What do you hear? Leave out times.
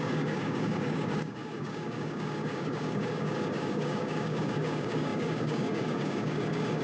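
Epilog laser engraver raster-engraving wood: the laser head carriage shuttles back and forth in a quick, even rhythm over a steady noise.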